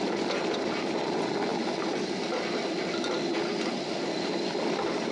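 A plastic spoon stirring couscous into just-boiled water in a small camp pot, making small scattered clicks and scrapes against the pot over the steady hiss of the lit propane camp-stove burner.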